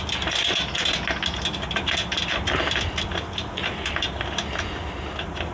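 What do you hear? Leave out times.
A hand wrench tightening a nut and washer on a bolt in an aluminium sluice box.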